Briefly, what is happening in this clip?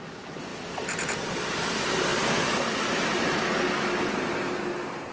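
ST48 diesel locomotive running light, approaching and passing close by. Its engine and wheel noise builds steadily.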